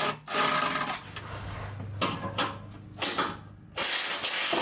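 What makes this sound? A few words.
cordless drill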